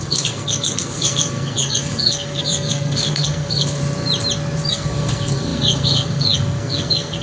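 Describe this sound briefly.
Young chickens peeping continually in short, high-pitched notes, often in rapid runs, over a steady low hum.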